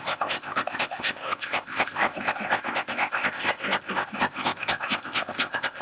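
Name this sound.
shaker bottle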